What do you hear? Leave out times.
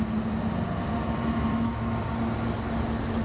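Several BNSF diesel locomotives working together at the head of a train, their engines running with a steady low hum and rumble that grows louder as they pass close by.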